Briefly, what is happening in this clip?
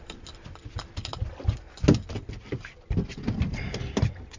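Irregular knocks and thumps on a fishing boat as a freshly caught trout is landed and handled.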